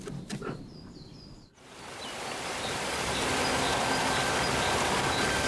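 Forest ambience: after a brief drop to silence, a steady outdoor hiss swells up over a few seconds, with faint bird chirps, and a thin steady high tone comes in near the end.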